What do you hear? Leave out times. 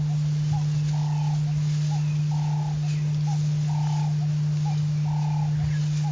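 A steady low hum under an animal call repeating in an even rhythm.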